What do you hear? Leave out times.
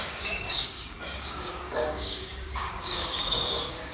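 Small birds chirping: many short, high chirps through a fairly quiet background.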